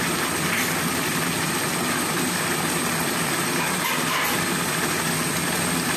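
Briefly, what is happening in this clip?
Chili sauce with potatoes and chicken liver sizzling and simmering in a wok.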